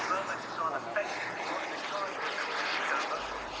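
Turbine-powered model jet in flight: a steady rushing jet roar, with faint voices mixed in underneath.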